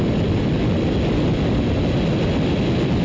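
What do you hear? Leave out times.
BMW 135i's turbocharged inline-six running under load at track speed, with wind and tyre noise, held to moderate revs by short-shifting because of overheating.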